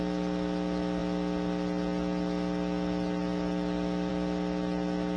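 Steady electrical mains hum, a buzz of several fixed tones, cutting in abruptly out of dead silence and holding at an even level.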